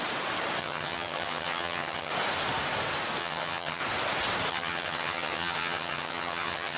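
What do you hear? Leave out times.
Steady rushing noise of wind and choppy lake water on a camcorder's built-in microphone.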